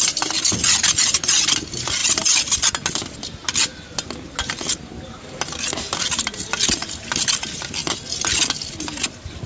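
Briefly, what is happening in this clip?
Metal spoon beating raw eggs with spice powder and salt in a stainless steel bowl: quick scraping and clinking against the bowl, with a few short pauses.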